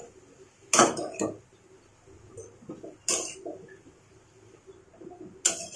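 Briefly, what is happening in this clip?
Metal spatula scraping and knocking against a metal kadai as a dry leafy radish sabzi is stirred and mixed.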